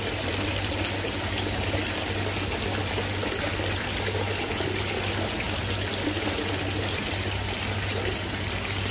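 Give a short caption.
Koi pond's circulating water trickling steadily, with a low steady hum underneath.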